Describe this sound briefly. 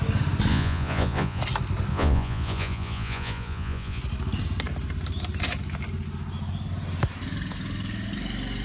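Car keys jangling on their ring while the ignition key is turned on and off over and over in a Toyota Fortuner's ignition lock.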